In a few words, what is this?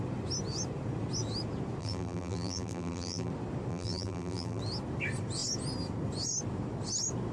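bird chick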